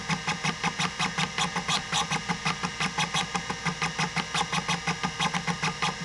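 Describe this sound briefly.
Hitachi DK505-2 26 MB hard drive (1989) seeking continuously during a random-access benchmark.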